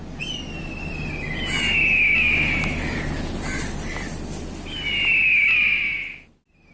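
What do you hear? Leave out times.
A bird calling harshly over and over.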